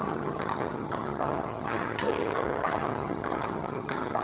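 Table tennis ball being struck back and forth in a rally: a series of short, sharp clicks as the celluloid ball hits the rackets and the table, at uneven intervals. Voices sound faintly in the background.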